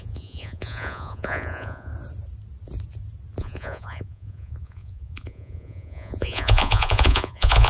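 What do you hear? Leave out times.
Soft whispering with scattered clicks of long fingernails tapping on the phone right by its microphone.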